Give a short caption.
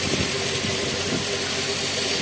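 Suzuki SX4's 1.6-litre M16A four-cylinder petrol engine idling steadily shortly after a cold start, heard from the open engine bay.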